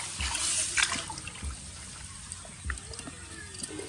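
Canal water trickling and dripping, with small clicks and a soft low thump about every second and a quarter.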